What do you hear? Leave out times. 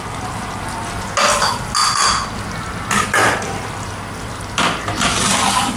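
A steel cup and ladle scrape and clink against a large aluminium pot as rice is tipped into boiling water for biryani. The knocks and scrapes come at irregular intervals.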